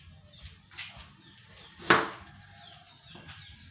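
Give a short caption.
Chickens clucking, with two sharp, loud calls.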